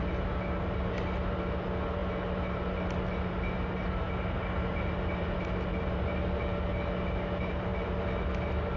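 Baldwin S12 diesel switcher locomotive running steadily as it moves slowly along the track, a constant low engine drone with a few faint ticks scattered through it.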